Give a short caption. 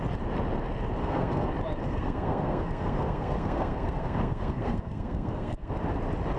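Wind rushing over a chest-mounted GoPro's microphone as the bicycle rolls along.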